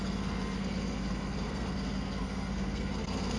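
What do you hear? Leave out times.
Engine of a Norwood LumberPro HD36 portable bandsaw mill running steadily, its level and pitch changing abruptly several times.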